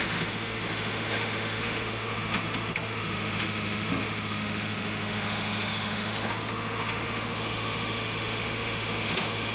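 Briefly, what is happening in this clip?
JCB backhoe loader's diesel engine running steadily as the backhoe digs rock.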